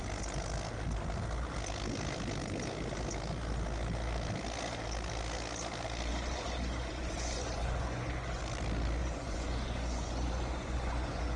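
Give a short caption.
Belarus 825 tractor's diesel engine running steadily under load while pulling a disc plough through the soil.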